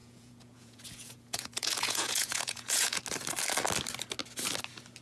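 Wrapper of a 2020 Topps Heritage baseball card pack being torn open and crinkled by hand. It starts about one and a half seconds in, as a dense run of crackling rustle that peaks near the middle and dies away shortly before the end.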